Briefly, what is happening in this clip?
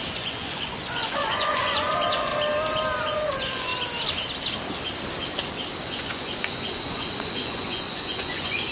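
Countryside ambience: a steady high-pitched chorus of insects with rapid chirping, shifting abruptly a few times.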